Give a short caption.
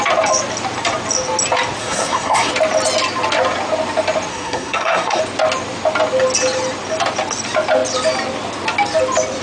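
Light metallic chiming and tinkling, irregular, with scattered sharp clicks.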